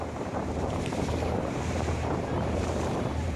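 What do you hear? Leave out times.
Passenger ferry under way: the engine's low, evenly pulsing hum beneath the rush of water along the hull, with wind buffeting the microphone in gusts.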